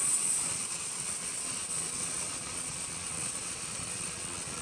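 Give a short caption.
Loud, steady high-pitched motor whine over a rushing hiss.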